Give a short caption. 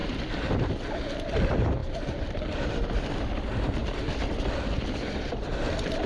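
Mountain bike riding fast over a rough trail: wind on the camera microphone, tyres rumbling over gravel, and many short knocks and rattles of the bike over bumps.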